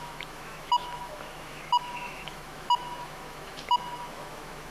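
Quiz-show countdown timer beeping about once a second, six short high beeps, ticking off the last seconds of a contestant's answer time. Faint room tone lies between the beeps.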